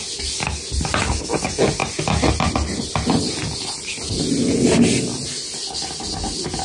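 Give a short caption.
Whiteboard duster rubbing back and forth across a whiteboard, erasing it.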